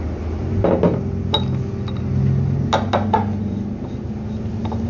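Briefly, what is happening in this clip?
Spoon clinking and scraping against a small bowl while mixing a turmeric powder paste, with scattered clicks and knocks, over a steady low hum.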